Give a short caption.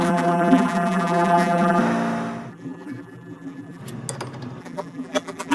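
Metal lathe running with a steady motor hum while a steel CV joint shaft turns in its chuck.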